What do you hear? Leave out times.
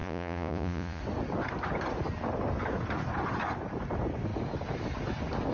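Hitachi 670LC hydraulic excavator working while loading trucks: the diesel engine runs steadily under load.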